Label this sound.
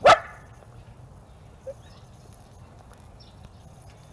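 dog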